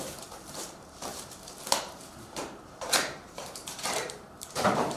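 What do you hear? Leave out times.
Handling a cardboard trading-card box and a foil-wrapped Panini Prizm Choice pack: scattered taps, clicks and rustles.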